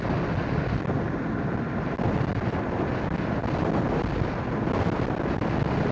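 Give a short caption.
Wind rushing over the microphone of a camera mounted on a MotoTec Thor dual-motor electric scooter at speed.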